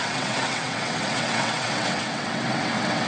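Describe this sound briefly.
Towed wood chipper running loud and steady as brush is fed into its hopper.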